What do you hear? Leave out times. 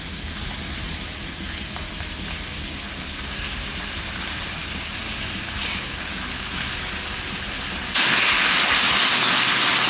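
Strips of beef tenderloin sizzling in hot oil in a frying pan as they are laid in to sear. The sizzle grows steadily.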